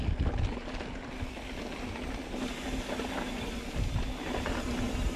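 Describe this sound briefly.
Mountain bike riding fast over a dirt trail: knobby tyres rolling and rattling on the ground with a steady low hum, and wind rumbling over the camera microphone, swelling in gusts several times.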